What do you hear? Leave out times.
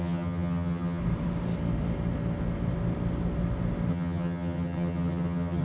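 Steady background hum and hiss: a low drone with a fainter, higher steady tone above it, from some running machine.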